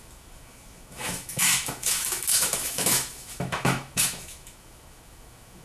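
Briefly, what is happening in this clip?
Trading-card boxes and cards being handled on a glass counter: a string of irregular sharp clicks and taps.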